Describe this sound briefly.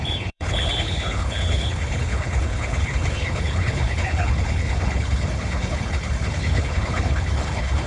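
Road traffic stuck in a jam: a steady rumble of idling and creeping engines from buses, cars and motorbikes, with frequent short horn toots scattered throughout.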